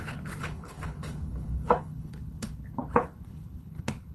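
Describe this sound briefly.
Tarot cards being shuffled and handled.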